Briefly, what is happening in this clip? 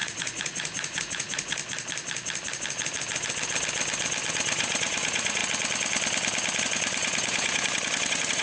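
Model two-cylinder marine compound steam engine running, its exhaust giving a rapid, even train of clicking beats.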